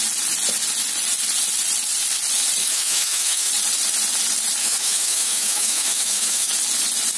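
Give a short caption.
Cut okra frying in a nonstick pan with a steady sizzle, stirred now and then with a spatula that scrapes and clinks against the pan.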